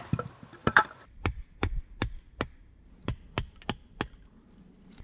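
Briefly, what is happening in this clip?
Wooden baton knocking on a knife driven through a stick, batoning kindling.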